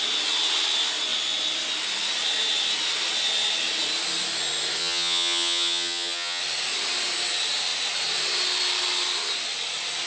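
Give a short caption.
Electric rotary polisher with a foam pad running steadily while buffing a car's painted door panel, its motor giving a steady high whine.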